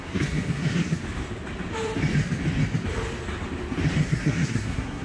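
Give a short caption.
Freight train of flatcars loaded with trash containers rolling past.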